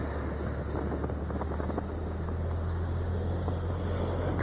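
Cessna 152's four-cylinder engine and propeller running steadily, a loud even drone heard from inside the cockpit.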